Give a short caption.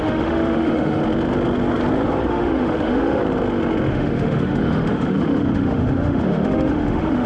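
Off-road vehicle engine running continuously on a trail, its pitch rising and falling as the throttle changes.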